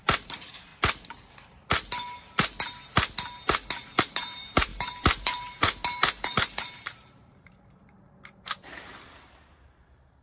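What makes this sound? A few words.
pistol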